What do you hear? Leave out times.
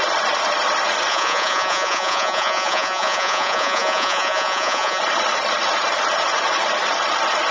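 Wood lathe running steadily with a wooden spindle turning on it.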